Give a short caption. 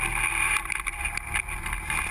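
ATV engine running steadily while riding a trail, its pitch rising and falling slightly with the throttle.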